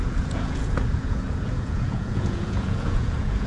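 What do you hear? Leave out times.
Wind buffeting the microphone, an uneven low rumbling rush that rises and falls in gusts.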